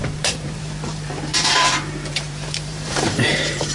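Clicks, knocks and rattles of equipment being handled while a CD player is set up, over a steady low hum.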